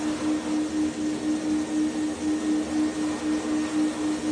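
A steady machine hum, its low tone pulsing evenly about five times a second.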